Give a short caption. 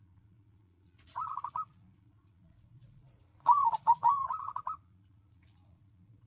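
Silver-coloured zebra dove (perkutut) cooing.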